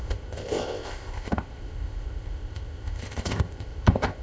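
Cardboard shipping box being torn open by hand: scattered scrapes, rustles and a few sharp cracks of cardboard and tape, over a steady low hum.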